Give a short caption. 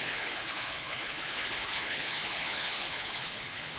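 Steady hissing rush of water running under pressure through the plumbing.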